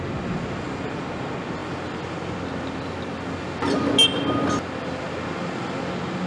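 Caterpillar 329E hydraulic excavator's diesel engine running steadily as the machine swings its emptied bucket back from a tipper truck. About three and a half seconds in, a brief, louder squeal with ringing tones lasts about a second.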